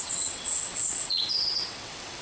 Butterfield Green, Allen Rd, Stoke Newington, London, UK - Blackbirds
Blackbirds dawn chorus before sunrise. Kit used: a pair of DPA4060's in a Rycote + MixPre6.
19 November 2018, ~05:00